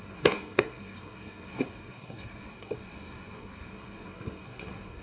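Plastic bottle of washable glue being squeezed by hand, giving irregular sharp clicks, about seven of them, the loudest two about half a second and half a second in.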